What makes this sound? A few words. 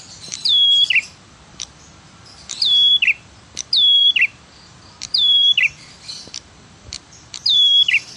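tailorbird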